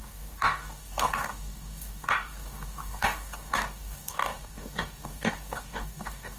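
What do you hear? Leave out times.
Pieces of white chalk being bitten and chewed up close, with crisp crunches throughout.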